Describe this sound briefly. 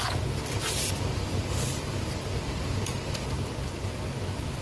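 Plastic CED videodisc caddy being handled and opened.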